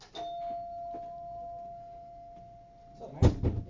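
A chime rings once: a single steady bell-like tone that holds for about three seconds. Near the end there is a loud knock.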